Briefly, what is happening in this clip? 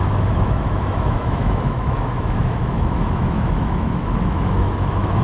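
Honda Click 125i scooter's single-cylinder engine running steadily at cruising speed, with wind rush and road noise on the camera's microphone.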